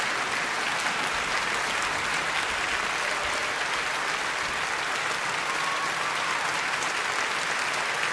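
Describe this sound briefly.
A large concert-hall audience applauding without a break, the clapping easing slightly over the half-minute.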